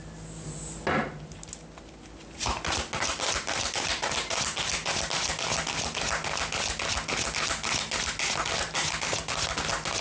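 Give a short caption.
A deck of tarot cards being shuffled by hand.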